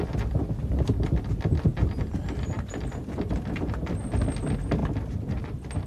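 Wooden-wheeled handcarts rolling and clattering, with a dense run of irregular knocks over a low rumble.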